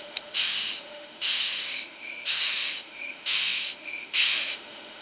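Beetle hissing: six short bursts of hiss in a steady rhythm, about one a second, with a faint thin tone in some of the gaps.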